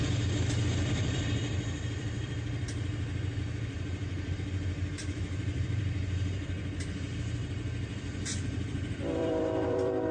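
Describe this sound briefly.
Diesel locomotive engine running with a steady low hum.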